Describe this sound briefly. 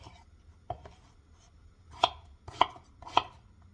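Knife cutting through a peeled raw potato and knocking on a wooden cutting board: sharp chops in runs of several strokes.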